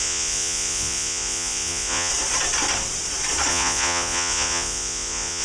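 Sliced bell peppers frying in butter in a frying pan, sizzling steadily, with a spell of louder crackling and stirring about two to four seconds in.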